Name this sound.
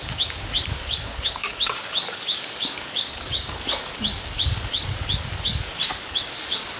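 bird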